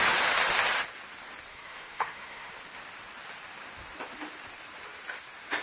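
Chopped onion and chilli frying in hot oil and butter in a steel pan: a loud burst of sizzling just after they go in, dropping after about a second to a steady sizzle. A metal spoon clinks against the pan a few times as it stirs.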